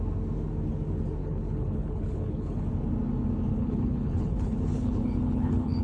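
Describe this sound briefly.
Bus engine and road noise heard inside the cabin: a steady low rumble with an engine drone that shifts in pitch now and then.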